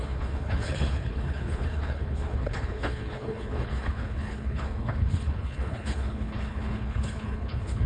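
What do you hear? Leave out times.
CSX freight train of tank cars rolling past on the rails: a steady low rumble of the cars.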